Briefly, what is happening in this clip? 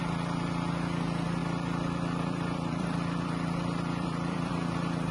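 Small engine of a fish feed pellet machine running steadily at constant speed.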